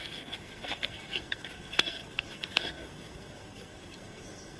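Handling noise of a mesh stuff sack being worked up around a packed camping pot and its drawstring pulled tight: faint rustling with a few soft clicks in the first three seconds.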